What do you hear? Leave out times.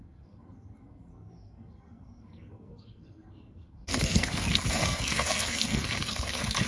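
Bicarbonate of soda shaken from a cardboard box into a plastic basin of combs and brushes.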